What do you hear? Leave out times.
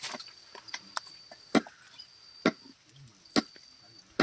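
A heavy curved butcher's knife chopping chicken offal on a wooden chopping block.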